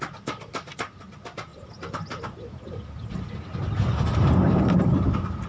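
Bird calls over a scatter of short sharp clicks, then a low rumble swells about three and a half seconds in and eases off near the end.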